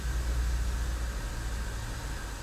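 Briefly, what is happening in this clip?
Cast-iron tea kettle simmering on a sunken charcoal hearth: a steady hiss over a low rumble that swells and fades, the 'wind in the pines' sound of water kept near the boil for tea.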